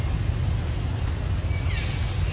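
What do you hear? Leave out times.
Steady high-pitched insect chorus droning continuously over a low steady rumble.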